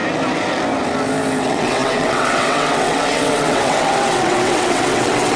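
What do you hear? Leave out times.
Several winged sprint car engines running together around a dirt oval, their pitch wavering up and down as the cars go round.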